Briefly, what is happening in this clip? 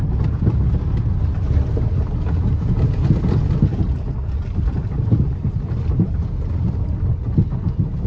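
Steady low rumble of a car climbing a steep hill road, heard from inside the vehicle: engine and road noise, with some wind buffeting on the microphone.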